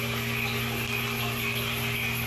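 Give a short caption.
A steady low machine hum.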